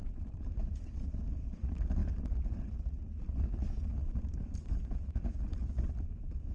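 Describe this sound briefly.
Heavy wind buffeting on the microphone of a camera riding down a dirt trail on a mountain bike, over the steady rumble of the tyres, with a few sharp knocks and rattles from the bike as it rolls over rocks.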